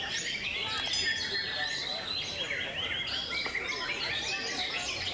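Several caged white-rumped shamas (murai batu) singing at once, a dense, overlapping chorus of quick whistles and chirps, with a murmur of voices beneath.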